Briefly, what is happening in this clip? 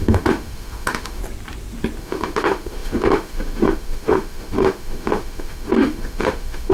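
Dry edible clay being bitten and chewed.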